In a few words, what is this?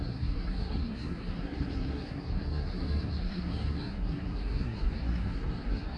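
insects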